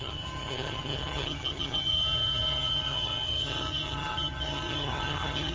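Several vehicle horns honking in dense road traffic, held tones overlapping one another, over a steady low rumble of engine, tyre and wind noise at the motorcycle's camera.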